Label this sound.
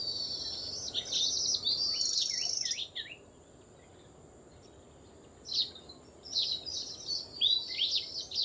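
weaver bird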